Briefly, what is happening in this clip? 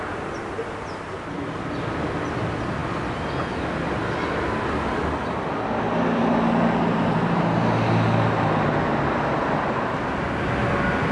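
Outdoor ambience with a steady hum of distant traffic.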